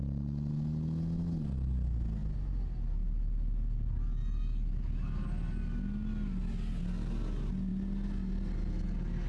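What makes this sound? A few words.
truck engine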